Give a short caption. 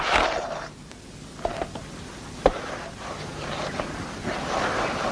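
A series of sharp cracks and knocks in clusters.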